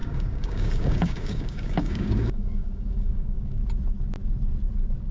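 Four-wheel drive climbing a rough dirt track, heard from inside the cabin: a steady low rumble of engine and tyres, with a few sharp knocks and rattles over the bumps.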